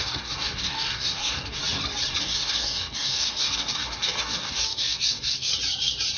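Wire whisk beating a thin mixture in a stainless steel mixing bowl, the wires scraping and clattering against the metal in fast, even strokes, several a second. A steady noise that is plainly loud.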